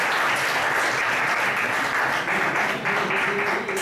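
A classroom of students applauding, with dense, steady clapping that thins slightly near the end.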